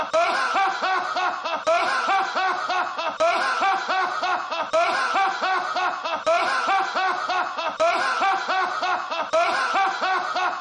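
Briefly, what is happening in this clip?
A man's loud, hearty laugh, looped over and over in a steady run of rhythmic ha-ha pulses.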